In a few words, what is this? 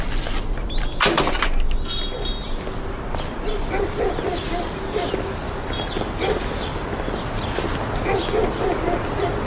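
door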